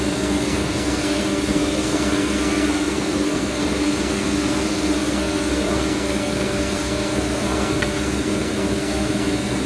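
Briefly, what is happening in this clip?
Steady machinery drone: a constant low hum with a few fixed tones, holding level without a break.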